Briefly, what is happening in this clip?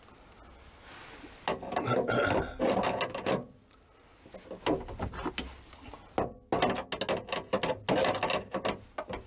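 Hammer striking metal on the seized liftgate latch.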